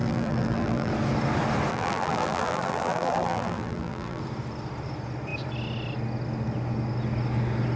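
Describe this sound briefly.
Steady low engine hum.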